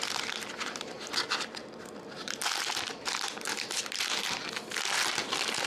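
Foil wrapper of a 2011-12 Panini Titanium hockey card pack being torn open and crinkled by hand, in uneven bursts of rustling that grow louder from about two and a half seconds in.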